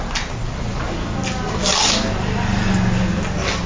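Hand-eating of curd rice: wet squishing of the rice being mixed by hand and mouth sounds of chewing, with one sharp, louder smack about halfway through.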